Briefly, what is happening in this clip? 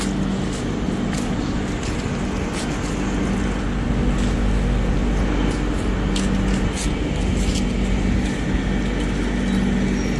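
Freight train's flat wagons rolling past close by: a steady rumble of steel wheels on the rails, with a low hum and scattered sharp clicks.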